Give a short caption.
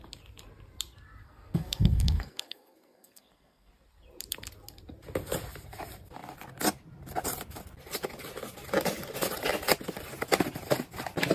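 Paper and foil wrappers being torn and crinkled by hand while a gift box of chocolates and the individual chocolates are unwrapped.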